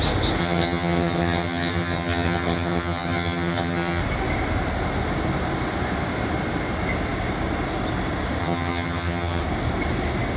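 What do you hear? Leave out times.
V/Line N class diesel-electric locomotive passing with its train: a steady drone of engine and wheels.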